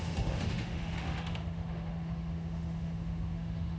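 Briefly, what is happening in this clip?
A steady low mechanical hum with a constant low drone.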